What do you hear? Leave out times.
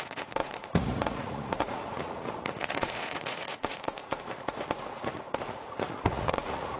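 Fireworks display: a dense, continuous crackle of many small sharp bangs.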